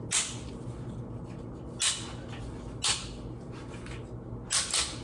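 A tripod being handled and adjusted, giving five sharp clicks, the last two close together, over a steady low hum.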